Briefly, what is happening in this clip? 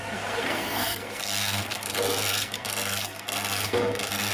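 Wood lathe turning: a hand-held chisel cutting a spinning wooden table-leg blank, a rasping, hissing scrape of shavings over a low steady hum.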